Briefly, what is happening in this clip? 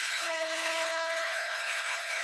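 A click.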